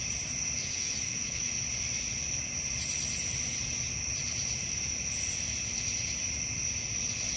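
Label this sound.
insects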